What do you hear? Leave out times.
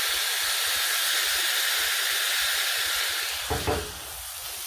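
Ground-beef burger sizzling on a hot flat-top griddle.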